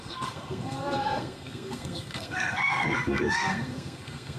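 Rooster crowing faintly in the background: a softer call about half a second in, then a louder, longer crow about two and a half seconds in.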